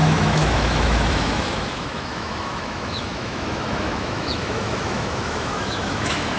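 City street background: a low vehicle rumble that fades out in the first second and a half, leaving a steady wash of traffic noise and wind. A few faint, short, high chirps sound through it.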